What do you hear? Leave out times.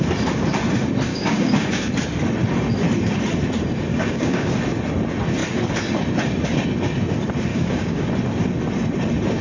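Passenger train running at speed: a steady rumble of the coaches with the wheels clicking over the rail joints.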